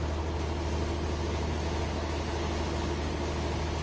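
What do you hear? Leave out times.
Band sawmill's machinery running steadily with a deep, unchanging hum.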